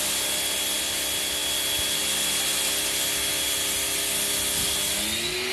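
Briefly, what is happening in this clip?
Electric pressure washer running, its jet hissing against the plastic wall of a washing-machine tub, with a steady motor hum.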